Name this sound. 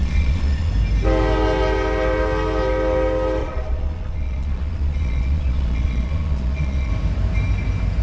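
train horn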